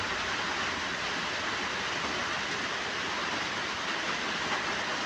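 Steady, even hiss of background noise with no rhythm or change.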